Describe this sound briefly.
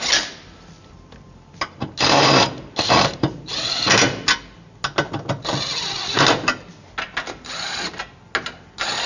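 Cordless electric impact wrench fired in a string of short trigger bursts with pauses between, running the strut brace's bolts and nut down until they seat.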